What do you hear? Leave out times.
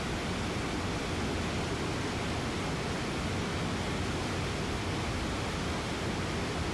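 Waterfall in flood, a heavy volume of muddy water crashing down over rock: a loud, steady rush of water that never changes.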